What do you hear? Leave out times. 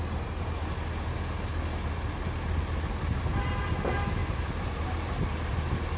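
Steady low hum and rumble of a car driving in city traffic.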